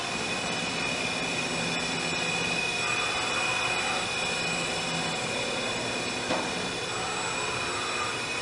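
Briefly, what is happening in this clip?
Hurco VM-1 CNC vertical machining center running.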